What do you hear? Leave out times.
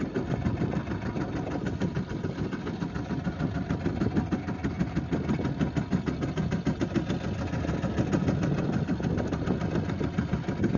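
Small fishing boat's engine idling steadily, a fast, even pulsing.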